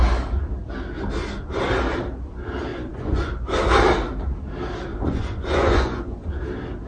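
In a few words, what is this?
breathing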